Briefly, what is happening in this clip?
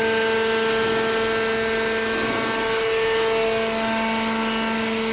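Cardboard baling machinery running, a steady machine hum with a whine that swells and shifts in pitch.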